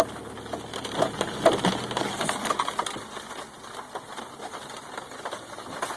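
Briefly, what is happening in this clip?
Heavy rain on a car's roof and windshield, heard from inside the cabin: a steady hiss with many sharp individual drop hits.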